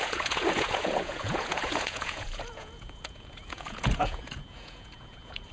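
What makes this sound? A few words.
fish splashing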